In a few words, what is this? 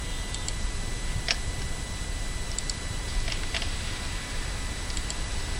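computer mouse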